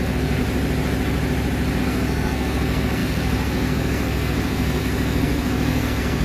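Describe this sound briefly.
Steady low engine-like drone running at constant speed, with a faint regular pulse.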